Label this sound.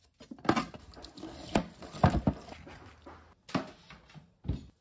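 rooster, kitchen clatter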